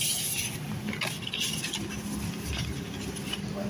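Hands handling a new smartphone and its clear plastic packaging sheet: faint scattered crinkling and rustling, with a sharp click near the end.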